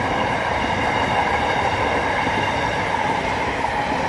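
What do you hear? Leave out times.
Freight train of container wagons passing close at speed: a steady, loud rumble and clickety-clack of steel wheels on the rails that carries on unbroken.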